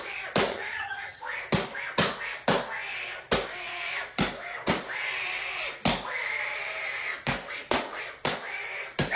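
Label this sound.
hitting and voice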